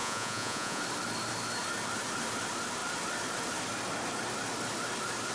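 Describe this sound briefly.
Trinkle HOLA series 6 CNC drilling machine drilling through steel plate: a steady, loud cutting noise with a wavering high whine running through it, over a low machine hum.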